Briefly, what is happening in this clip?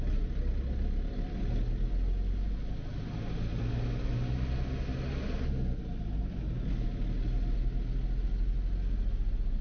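Diesel engine of a Mercedes-Benz MB-trac tractor running steadily, its note shifting a little in pitch a few times.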